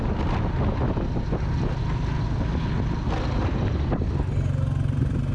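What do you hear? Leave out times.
Motorbike engine running on the move, with wind buffeting the microphone.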